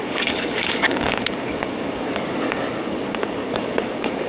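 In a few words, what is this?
clicks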